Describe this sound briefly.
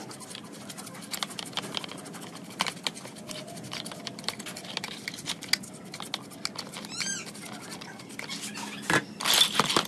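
Stiff brush scrubbing small steel engine parts in a tray of liquid, with bolts, nuts and washers clicking and clinking against each other and the tray.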